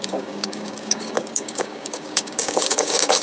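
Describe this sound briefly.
Hands squeezing and kneading thick slime, a dense run of wet clicks, pops and crackles.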